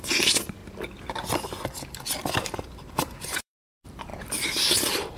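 Close-up eating sounds of agar-agar jelly: a wooden spoon scraping and scooping the set jelly out of a drink carton, with wet slurps and squishing chews in the mouth. A brief stretch of dead silence falls a little before four seconds in.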